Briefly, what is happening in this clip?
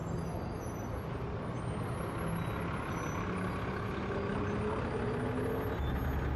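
Engine sound from radio-controlled model trucks, heard over steady hall noise.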